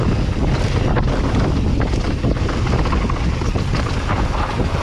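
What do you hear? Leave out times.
Mountain bike descending a dirt trail, heard from the rider's point-of-view camera: wind buffeting the microphone and tyres rolling over the ground, with frequent knocks and rattles from the bike over bumps.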